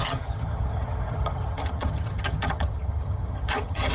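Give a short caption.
Utility knife cutting and scraping away the excess fiberglass cloth along the edge of a cured, epoxy-coated rudder.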